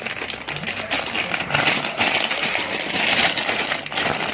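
Clear plastic packaging bag rustling in the hands as a flexible tripod is handled inside it, a dense run of small irregular crackles.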